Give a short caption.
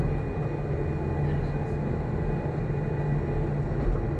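Electric rack-railway train of the Gornergratbahn, Abt rack system, running downhill, heard from inside the cab: a steady drone from motors and running gear, with a constant whine and scattered light clicks from the track.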